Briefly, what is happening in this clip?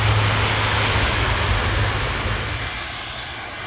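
Airliner engines running.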